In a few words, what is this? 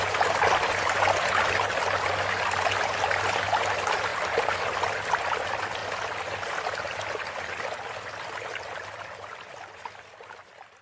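water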